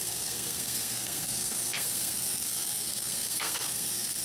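Barbecue-sauced chicken sizzling over glowing lump charcoal on direct heat, a steady hiss with two brief crackles, about two seconds in and again near three and a half seconds.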